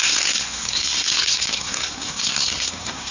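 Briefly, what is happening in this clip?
Water pouring out of a slit-open plastic freezer bag onto grass, easing from a gush to a thin trickle and slowly fading.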